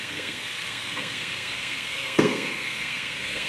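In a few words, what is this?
tyre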